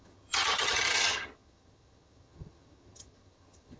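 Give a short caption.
Hex key turning the screws in a TDK A73 boombox's housing: a run of small, irregular metallic clicks and scrapes.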